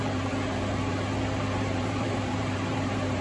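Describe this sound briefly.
Steady low electrical hum with a few constant tones over a soft hiss, unchanging throughout.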